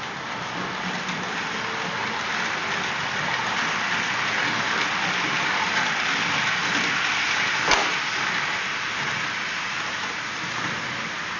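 Rolling noise of a TT-scale model train, a Tillig class 103 electric locomotive hauling IC coaches over the track and turnouts. It is a steady hiss that swells as the coaches pass close and eases as the train moves away, with one sharp click about seven and a half seconds in.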